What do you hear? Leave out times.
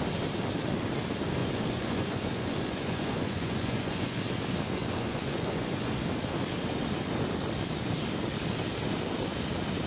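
Gas burner on a double-chuck glass-blowing lathe, its flame hissing steadily as it heats a rotating glass tube.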